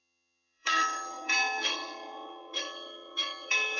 Rue de la Mairie, Douai, France - Douai (Nord) - Carillon du beffroi de l'hôtel de ville
Douai (Nord)
Carillon du beffroi de l'hôtel de ville
16h
France métropolitaine, France